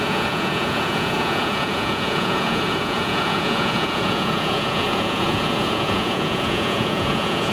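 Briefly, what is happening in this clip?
Coil-jet alcohol stove burning at full output, its pressurised vapour jets giving a loud, steady rushing hiss.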